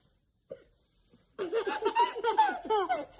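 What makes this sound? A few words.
baby laughter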